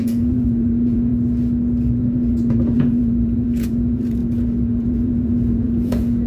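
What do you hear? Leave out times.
Steady hum of running kitchen machinery, such as the conveyor pizza ovens, with one strong low tone and a rumble beneath. Scattered light clicks and knocks come from work at the counter.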